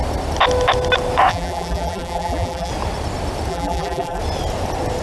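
Hunting hounds barking: four quick barks in a row about a second in.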